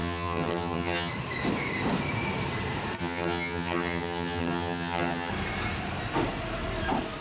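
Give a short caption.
JR East E531-series electric commuter train pulling into a station: its wheels knock over the rail joints in an irregular run of clacks, while a whine from the train falls slowly in pitch as it slows to a stop.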